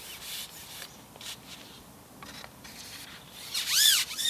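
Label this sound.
fishing pole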